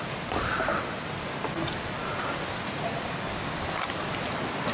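Dry firewood sticks clicking and snapping against each other: a few sharp single clicks, then a quick cluster near the end as the bundle is set down on the ground. Underneath is a steady outdoor hiss.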